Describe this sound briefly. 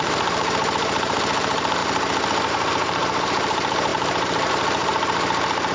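Single-cylinder diesel engine of an 8-horsepower heavy walk-behind tractor running with a steady knocking beat, driving its rear rotary tiller through rooty soil.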